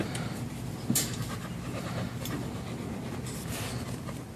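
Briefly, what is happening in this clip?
A bully-breed dog panting with its mouth open.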